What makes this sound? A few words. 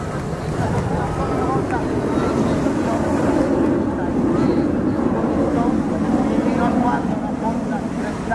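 jet aircraft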